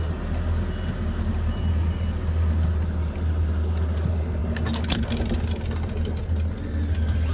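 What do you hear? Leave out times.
Steady low rumble of the fishing boat's engine idling, with wind noise.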